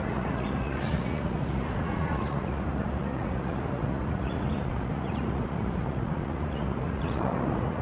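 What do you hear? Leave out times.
Outdoor town-centre ambience.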